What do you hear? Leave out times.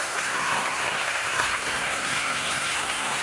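A whole fish deep-frying in a pan of hot oil, sizzling steadily.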